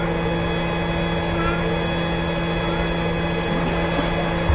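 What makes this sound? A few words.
hum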